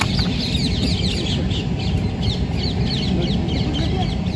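Small birds chirping busily in quick, falling notes, over a low steady background hum, with one faint sharp click about a quarter second in.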